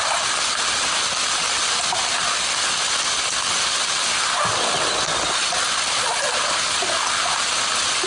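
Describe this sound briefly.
Heavy rain falling steadily, an even hiss with scattered light taps of drops.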